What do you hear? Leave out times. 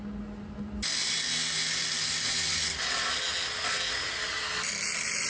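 Power tools working on a car's front-end sheet metal during a radiator support repair. First a low steady hum.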